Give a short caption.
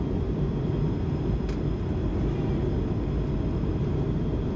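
Wind buffeting the camera microphone.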